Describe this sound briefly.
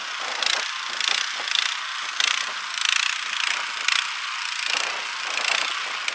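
Texas petrol motor cultivator running, its rotating tines milling hard, grassy soil.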